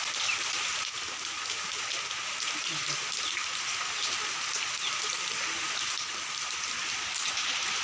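Steady rain falling, a constant hiss with many small separate drop hits in it.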